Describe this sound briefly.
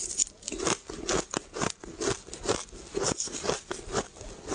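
Close-up crunching of mouthfuls of shaved ice being bitten and chewed: a dense, rapid run of crisp crunches.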